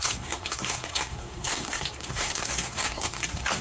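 Crinkling of the clear plastic wrap around printed paper-craft template sheets as they are handled, a run of irregular crackles.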